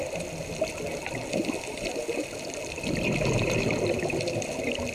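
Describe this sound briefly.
Underwater ambience with a scuba diver breathing through a regulator.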